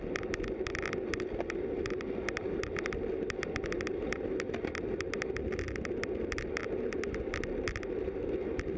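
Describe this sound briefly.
Wind and road noise of a bicycle moving at race speed, picked up by a GoPro Hero 3+.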